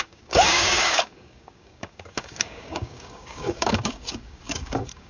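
Cordless drill-driver runs once for a little over half a second, its motor pitch rising. Then several light knocks as the wooden hive box is handled.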